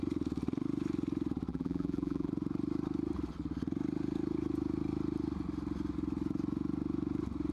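Dirt bike engine running at a steady low throttle while the bike rides slowly over loose rocks and gravel, with a brief dip about halfway.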